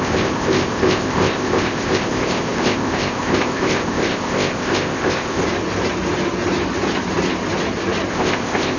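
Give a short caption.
Double-decker bottom sealing and cutting machine for plastic bags running, a steady rapid mechanical clatter of its sealing and cutting strokes over a steady machine hum.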